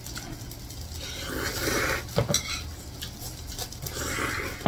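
Metal chopsticks and bowls clinking as food is picked up and eaten: a couple of sharp clicks midway, and one loud clink near the end.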